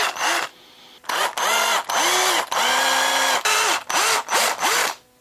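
Cordless drill run in about a dozen short trigger bursts, the motor whining up and dropping off each time, as a twist bit bores holes into a small wooden lure body.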